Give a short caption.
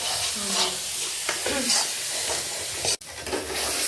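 Onion-tomato masala frying and sizzling in a metal kadhai while a metal spatula stirs it, scraping and clicking against the pan again and again.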